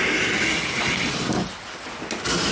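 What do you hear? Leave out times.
Veritas combination plane cutting a groove in a wooden board: three strokes of the blade scraping off shavings.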